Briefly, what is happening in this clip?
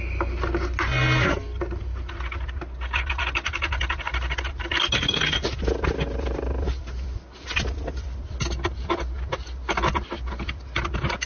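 Hands working the pressure regulator on a Husky pancake air compressor: scattered scratching, scraping and clicking of plastic and metal parts as the old regulator cap comes off the brass valve stem and the new regulator is screwed on. A low steady hum runs underneath.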